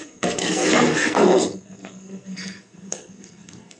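A large metal spoon stirring and scraping through hot green gelatin mixture in a steel pot, with one sharp clink against the pot a little over a second in. After about two seconds it turns quiet, with only a few faint taps over a steady low hum.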